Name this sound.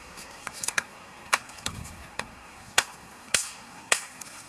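chopping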